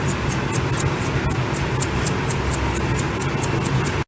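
A pot of milky broth simmering on the stove: a steady low hiss with light, even ticking of small bubbles popping, about five a second.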